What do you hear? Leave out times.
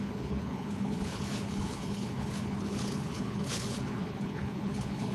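Steady low hum with scattered light rustles and clicks from a plastic bread bag being handled.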